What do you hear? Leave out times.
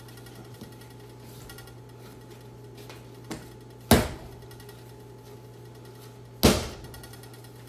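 Pizza dough slapped down onto a granite countertop and folded over by hand during slap-and-fold kneading.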